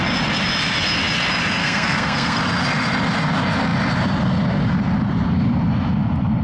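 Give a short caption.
Hawker business jet's twin rear-mounted turbofans at takeoff power on the takeoff roll.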